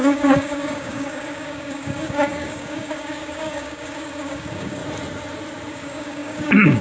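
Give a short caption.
A colony of Asian honeybees (Apis cerana) humming steadily in an open hive box.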